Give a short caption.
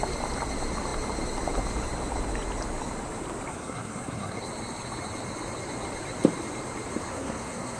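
Insects chirping steadily in several high, pulsing bands, with a few light clicks and knocks of cookware being handled.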